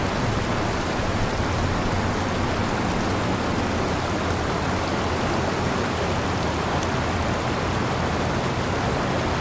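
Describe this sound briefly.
Fast river water rushing over rapids and a low weir: a steady, even hiss, broken by three brief dropouts where clips are joined.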